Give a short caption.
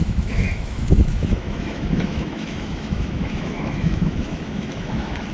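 Wind buffeting an action-camera microphone while cycling.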